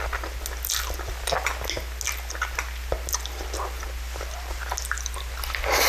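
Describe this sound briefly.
Close-miked eating sounds: a person chewing and slurping instant noodles.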